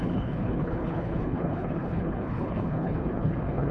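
Steady road and engine noise inside the cabin of a car driving on smooth asphalt.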